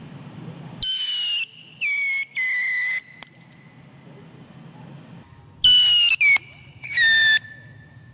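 Whistling bottle rockets in flight: three shrill whistles, each dropping slightly in pitch, about a second in, then three more about six seconds in.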